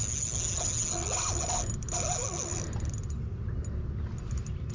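Spinning reel whirring steadily as a hooked smallmouth buffalo fights on the line, with a short break near two seconds; it stops about three seconds in, leaving only faint clicks.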